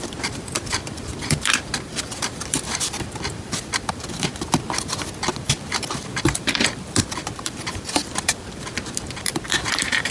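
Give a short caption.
Thin laser-cut plywood puzzle pieces handled, pressed out of their sheet and fitted together: scattered light clicks and taps of wood.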